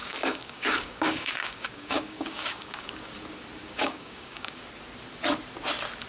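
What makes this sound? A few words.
slime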